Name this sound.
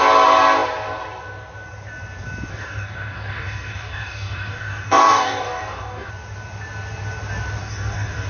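train horn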